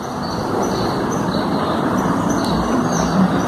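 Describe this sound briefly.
Small birds chirping repeatedly over a steady background hum of outdoor noise.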